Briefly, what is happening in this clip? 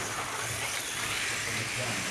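Pre-1970 slot cars racing around a multi-lane track, their small electric motors giving a steady whir, with people talking in the background.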